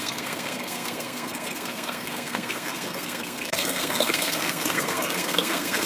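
Water trickling steadily through PVC hydroponic grow towers, the circulating nutrient water running down the tubes. About three and a half seconds in it gets suddenly louder.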